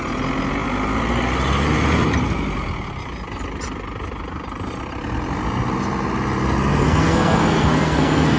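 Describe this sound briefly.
Engine of a cut-down Tata SUV pickup revving as it circles on loose sandy dirt.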